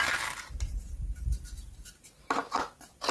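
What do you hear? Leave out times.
Hard plastic toy parts being handled and fitted together.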